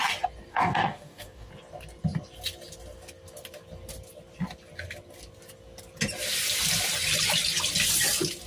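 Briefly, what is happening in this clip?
A kitchen knife cutting a red bell pepper on a wooden chopping board.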